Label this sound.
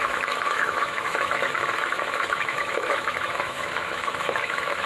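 frying meat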